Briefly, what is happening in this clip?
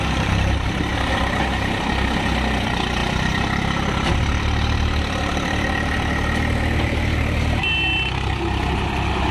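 Swaraj 735 FE tractor's three-cylinder diesel engine running steadily under load as it hauls a loaded sand trolley through wet mud.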